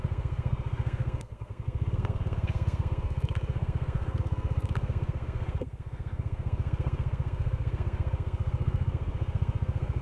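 Bajaj Dominar 400's single-cylinder engine running steadily under way on a rough, rocky track. The throttle eases off briefly about a second in and again about five and a half seconds in. A few sharp crackles come from loose stones under the tyres.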